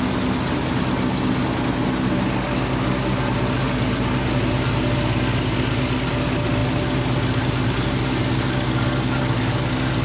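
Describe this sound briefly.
Massey Ferguson 240 tractor's three-cylinder diesel running at a steady speed, driving a belt-powered stone flour mill and its shaking grain-cleaning sieve. The result is a constant, loud mechanical drone under a dense machinery noise.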